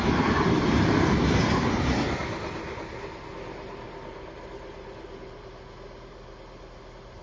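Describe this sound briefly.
The last wagons of an intermodal freight train rumble and clatter over the level crossing.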